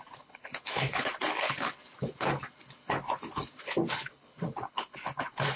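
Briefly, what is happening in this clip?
A cardboard hobby box of Upper Deck SP Authentic hockey cards being torn open by hand and its packs pulled out: a run of irregular tearing, rustling and scraping noises that come in bunches.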